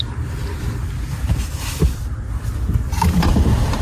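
Rustling and a few knocks and clicks as someone moves about and climbs toward the back window inside a truck-bed camper shell, busier near the end, over a low steady rumble.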